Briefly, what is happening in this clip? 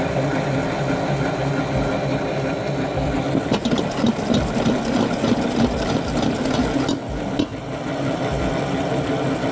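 Restaurant-grade stand mixer running steadily with a noisy motor hum, beating egg yolks and sugar until they turn pale and creamy.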